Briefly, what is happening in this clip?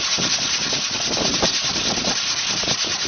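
Long Dura-Block sanding board with 80-grit paper being stroked back and forth over cured fairing compound on a plywood boat hull: a steady rasping hiss.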